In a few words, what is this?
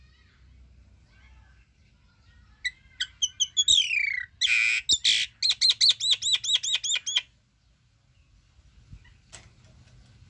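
myna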